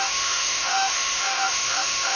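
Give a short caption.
Electric angle grinder with an abrasive disc running steadily against the rusted, peeling paint of an old engine's water hopper, grinding it down to smooth the surface. A steady motor whine sits under the rasp of the disc on the metal.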